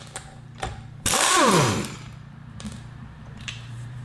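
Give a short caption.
Pneumatic impact wrench hammering in short bursts, about eight in all, loosening the bolts that hold the rear brake rotor to the wheel. After several bursts the motor's whine falls away in pitch as it spins down, and light metallic clicks come between the bursts.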